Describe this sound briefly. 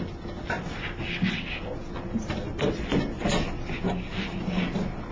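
Scattered sharp clicks and knocks from hands handling the autoclave's sheet-metal cabinet, about five in all.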